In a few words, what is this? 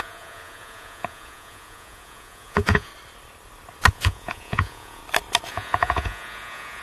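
camera mount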